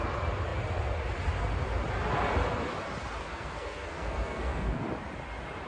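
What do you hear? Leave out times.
Airliner taking off.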